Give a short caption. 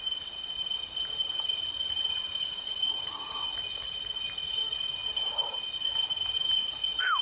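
Steady high-pitched drone of insects such as cicadas or crickets.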